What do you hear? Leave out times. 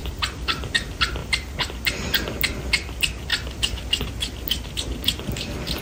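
Kitten suckling milk from a feeding-bottle nipple.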